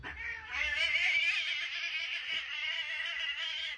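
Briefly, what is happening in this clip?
A cat yowling at a dog: a short call.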